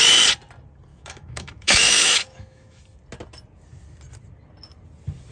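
Cordless power driver spinning a socket on the front hub's drive-flange bolts, in two short bursts of about half a second each: one at the start and one about one and a half seconds in. A few light clicks of metal follow.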